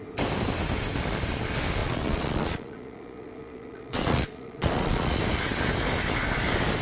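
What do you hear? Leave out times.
Compressed-air blow gun blasting air through a Yamaha FZ V3's stock pleated paper air filter to blow the dust out.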